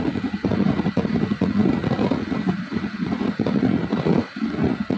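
Electric hand mixer running at low speed, its beaters whirring through egg-and-sugar cake batter as oil is mixed in, with frequent short clicks throughout.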